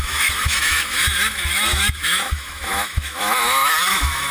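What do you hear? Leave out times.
Motocross bike engine revving up and down through the gears while riding, its pitch rising and falling again and again, heard on board with heavy wind buffeting the microphone.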